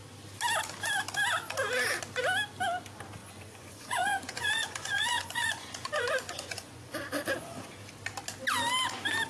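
Infant macaque giving repeated high, squeaky calls that swoop up and down in pitch, in three bouts with short clicks among them: begging for its milk bottle.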